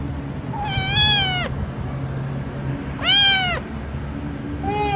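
Orange tabby kitten meowing three times, each meow rising then falling in pitch; the third is shorter and quieter.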